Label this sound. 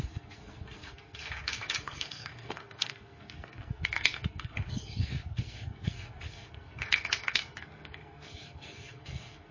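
spray can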